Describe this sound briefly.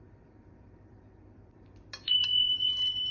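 A fork and knife clinking against a ceramic plate: a few light taps.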